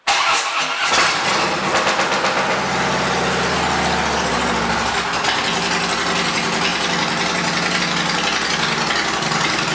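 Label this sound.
motorcycle engine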